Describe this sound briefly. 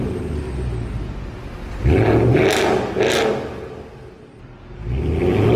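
Mercedes W204 C63 AMG's 6.2-litre M156 V8, secondary catalytic converters kept and resonator deleted, revving through the exhaust. It is blipped in short revs with a couple of sharp cracks.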